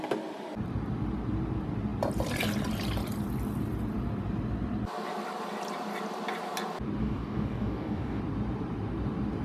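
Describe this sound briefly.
Milk being poured into a pan of sauce, splashing and trickling in several separate pours, with abrupt cuts between clips.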